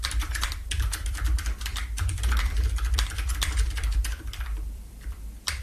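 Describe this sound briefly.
Typing on a computer keyboard: long runs of quick keystrokes.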